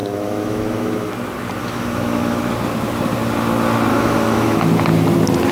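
An engine hums off-screen, one steady pitch, and grows slowly louder.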